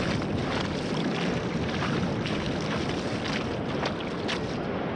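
Surf washing up over wet beach sand, a steady rushing noise, with wind buffeting the microphone.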